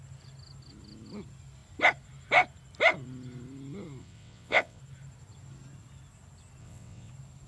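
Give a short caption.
A scattering of short, sharp animal calls, about a dozen, several coming in quick runs of two or three, over a faint steady high whine.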